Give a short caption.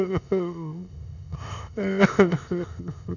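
A puppet character's voice making wordless sounds.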